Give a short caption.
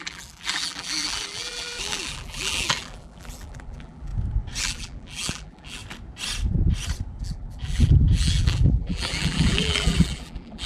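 Orlandoo 1/32 Toyota Tundra micro RC crawler's small brushed gear motor whining in short stop-start runs, its pitch rising and falling with the throttle, with gravel clicking and crunching under the tyres.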